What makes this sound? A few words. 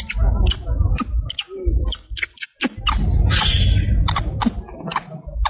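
clicks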